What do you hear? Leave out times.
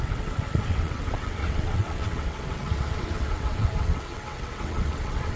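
Outdoor street ambience: an uneven low rumble of traffic or engine noise, with a faint steady hum above it.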